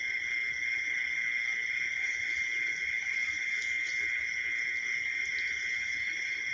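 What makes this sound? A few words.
insects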